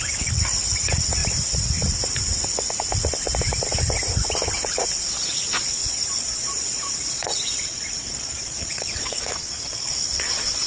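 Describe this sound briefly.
A steady high-pitched drone of insects runs throughout. Scattered sharp clicks and some low rumbling bumps sit over it.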